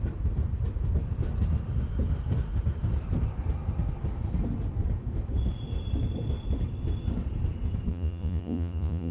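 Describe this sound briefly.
An LHB sleeper train pulling out of a station, heard from an open coach door: the wheels roll over the track with a steady low rumble.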